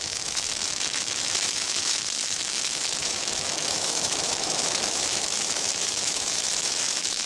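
Ground fire crackling steadily as flames burn through dry longleaf pine needles and wiregrass, a dense, even patter of fine crackles.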